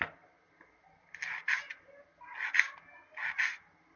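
Kitchen knife slicing a raw potato into thin slices on a plastic cutting board: a series of short crisp cuts, each ending on the board, in irregular groups about once a second, with one sharper knock on the board near the start.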